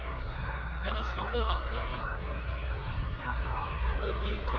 Taipei, Taiwan - Protest
Protest, Sony PCM D50 + Soundman OKM II
台北市 (Taipei City), 中華民國, 29 September 2013, 18:00